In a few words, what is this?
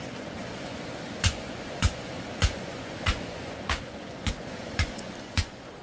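knocking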